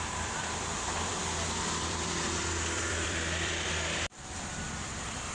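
A heavy engine running with a low, steady hum that grows louder over a couple of seconds, then cuts off abruptly about four seconds in. A lighter mix of engine and road noise follows the cut.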